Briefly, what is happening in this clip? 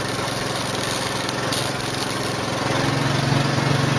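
MIG welding: a steady crackling hiss from the arc over a steady machine drone.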